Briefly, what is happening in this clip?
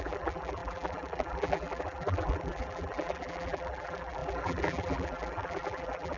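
Road and tyre noise of a moving car heard from inside the cabin: a steady low rumble with a hiss, and scattered small clicks and rattles.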